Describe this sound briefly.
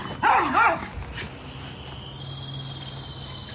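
A dog barking repeatedly in short clusters of barks.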